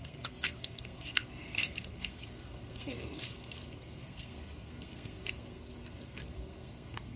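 Borax-activated glue slime being squeezed and stretched by hand: irregular small clicks and squishes, with one sharper pop near the end.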